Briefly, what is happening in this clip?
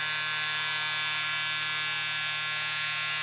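Ice hockey arena goal horn sounding one long, steady blast, signalling a home-team goal.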